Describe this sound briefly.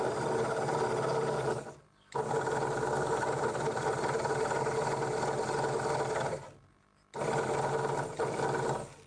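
Craftsman 22-inch scroll saw running, its blade cutting a small piece of wood.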